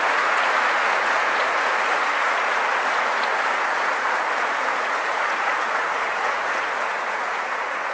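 A large audience applauding, a steady even clapping that slowly dies down toward the end.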